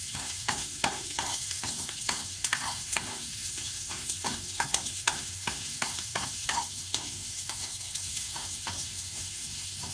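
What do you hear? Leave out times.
Chopped onion frying in oil in a nonstick pan, with a light sizzle under the irregular scrapes and taps of a wooden spatula stirring it against the pan.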